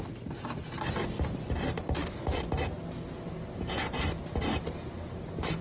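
Wooden pencil writing on paper in short scratchy strokes, with a few sharp ticks of the lead on the page.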